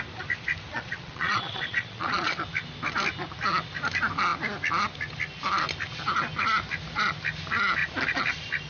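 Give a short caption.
Ducks quacking over and over in short, quick calls.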